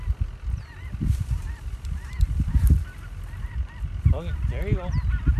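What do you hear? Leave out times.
A series of short honking calls: a few faint ones early on.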